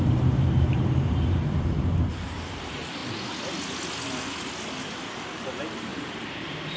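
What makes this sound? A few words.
vehicle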